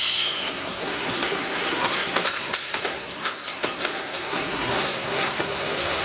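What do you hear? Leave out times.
Automatic rice-grain vacuum packing machine running: a dense, continuous metallic clatter of clicks and knocks.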